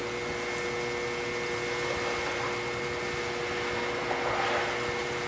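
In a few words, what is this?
potter's wheel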